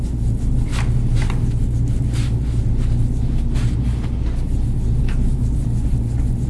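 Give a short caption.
Hands doing deep-tissue massage on a forearm, rubbing and pressing the skin.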